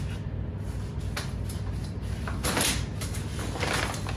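Camping cot being folded up: the metal-tube leg frame clacks and knocks several times as its joints collapse, the loudest knock about three seconds in, with the fabric bed rustling.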